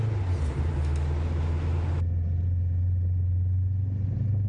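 Kawasaki Ninja 650's parallel-twin engine running steadily at low road speed, a constant low drone. Over it sits a hiss that drops away suddenly about two seconds in.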